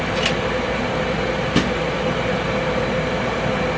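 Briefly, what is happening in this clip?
Steady whir of a Ninja Foodi XL Grill air fryer's fan running as it preheats. Over it come a few sharp snips of kitchen shears cutting through raw chicken wing joints.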